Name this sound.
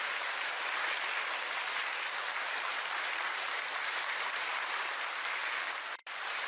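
applause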